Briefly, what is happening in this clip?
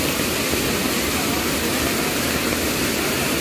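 Steady roar of a wide waterfall, water pouring over a rock ledge and crashing onto the rocks below.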